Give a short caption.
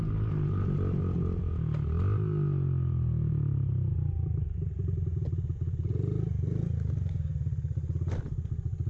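Small dirt bike engine running as the bike is ridden.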